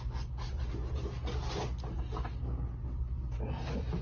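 Hands handling small objects at a desk: soft rustling and light taps and clicks, one sharper click about two seconds in, over a steady low hum.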